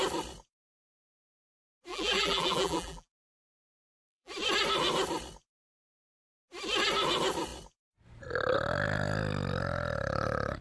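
A horse whinnying in short calls about a second long, four times, with dead silence between them. From about two-thirds of the way in, a different, deeper animal call takes over and lasts about three seconds before dropping away.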